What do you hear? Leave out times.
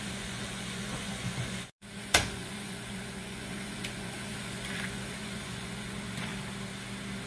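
Eggs being cracked against a frying pan and dropped into the rice, heard as a few sharp taps.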